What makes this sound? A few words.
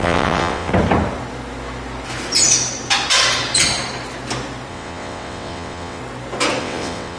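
fireplace screen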